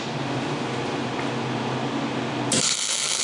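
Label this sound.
welder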